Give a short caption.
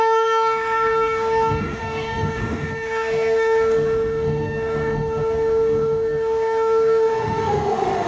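Outdoor civil-defense siren sounding a tornado warning, holding one loud steady pitch.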